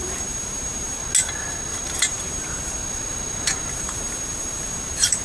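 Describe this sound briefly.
Old steel hand clippers being worked and handled: scattered faint metallic clicks and snips as the blades and pivot open and close.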